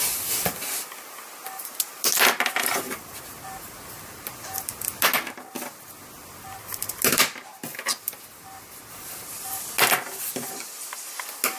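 A plastic pen clicking and clattering against a hard desk surface during pen-spinning practice: about five sharp knocks a couple of seconds apart.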